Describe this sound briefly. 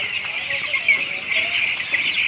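A flock of young broiler chicks peeping continuously, many high calls overlapping into a steady chorus.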